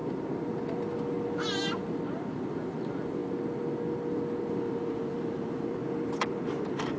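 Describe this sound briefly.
Steady cabin noise of an Airbus A320 on approach, a low rush of engines and airflow with a constant hum.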